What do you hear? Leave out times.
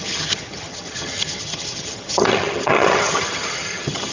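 Fingers rubbing and pressing a paper sticker onto a card on a plastic-covered table, with a few sharp taps.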